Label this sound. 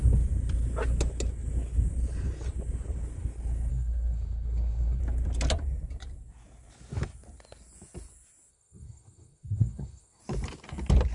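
vehicle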